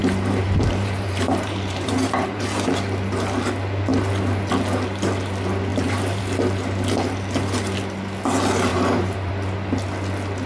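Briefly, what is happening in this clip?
A spoon stirring and scraping a thick coconut-and-sugar burfi mixture around a nonstick pan, with irregular scrapes and light taps against the pan. The mixture has cooked down to a dense mass that is starting to come away from the pan. A steady low hum runs underneath.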